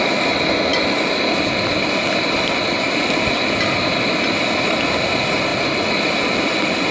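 Rain and hail falling steadily: an even, unbroken hiss with a few sharp ticks of hailstones striking.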